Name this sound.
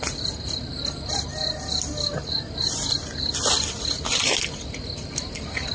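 cricket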